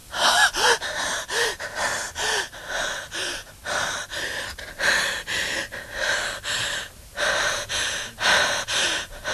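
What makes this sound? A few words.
panting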